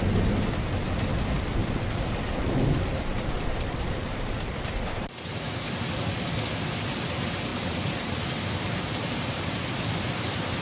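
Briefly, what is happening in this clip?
Rain falling.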